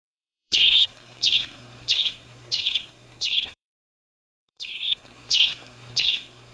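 Short high-pitched chirps come in two runs of five, about one and a half a second, over a faint steady hum. Dead silence comes before the first run and between the two runs.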